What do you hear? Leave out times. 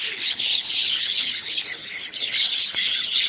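A large flock of birds chirping and chattering all at once, many overlapping short calls in a dense, unbroken chorus.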